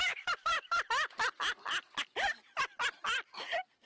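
High-pitched laughter in rapid, helpless bursts, about five a second, with a short break near the end.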